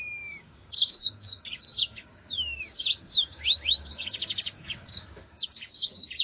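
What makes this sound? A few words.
canary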